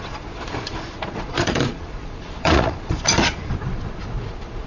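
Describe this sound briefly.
Irregular sharp clicks, clacks and knocks of hand tools being used and put down on a metal-topped workbench: a steel ruler and craft knife cutting PVC foam board.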